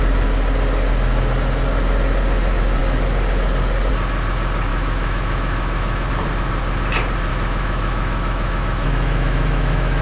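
Case IH Puma 180 tractor's six-cylinder diesel engine idling steadily, its note changing slightly about three and a half seconds in and again about eight and a half seconds in. A single sharp click about six and a half seconds in.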